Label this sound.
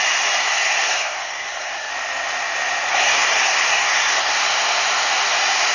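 hair dryer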